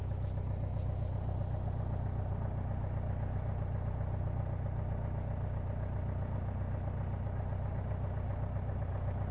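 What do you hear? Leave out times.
Piper Arrow's piston engine and propeller running steadily at low power while taxiing, heard from inside the cockpit as an even low drone.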